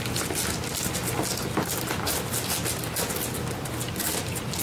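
Mal-Shi puppies nearly three weeks old scrambling and nuzzling over each other on a blanket, making an irregular stream of small scratches, clicks and rustles.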